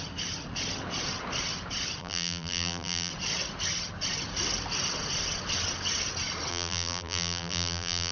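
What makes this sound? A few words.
fishing reel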